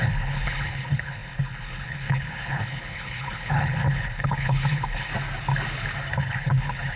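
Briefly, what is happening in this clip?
Steady rumble of a boat under way on the water, with many short irregular knocks and taps.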